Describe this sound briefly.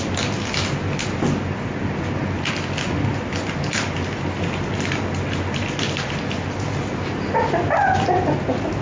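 Puppies yipping.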